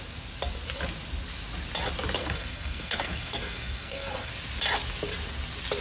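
Cassava chunks, garlic and onion sizzling in margarine in a stainless steel wok as a metal spoon stirs them, the spoon clinking and scraping against the pan at irregular moments.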